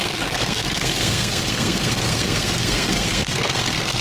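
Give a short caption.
Heavy rain hitting the roof and windshield of a moving car, heard from inside the cabin as a steady hiss.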